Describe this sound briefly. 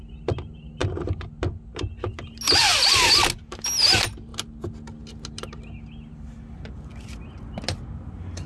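Power drill-driver spinning out the small Torx screws that hold a truck door speaker, in about five short runs.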